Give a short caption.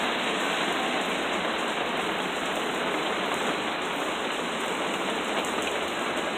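Heavy rain pouring steadily onto a street and pavement, a continuous even hiss.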